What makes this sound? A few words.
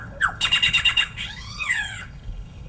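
cacique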